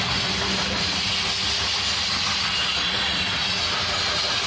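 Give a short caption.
Covered hopper cars of a freight train rolling past close by: a steady rolling noise of steel wheels on rail with a hiss.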